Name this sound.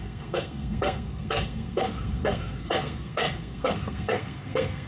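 clicking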